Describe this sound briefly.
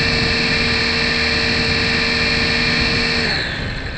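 Electric motor and propeller of a GWS Slow Stick RC plane whining steadily, picked up by a camera on board.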